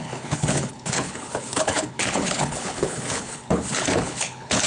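Crumpled packing paper crinkling and rustling inside a cardboard shipping box as it is handled, with the box's flaps scraping: a busy run of irregular crackles and scrapes.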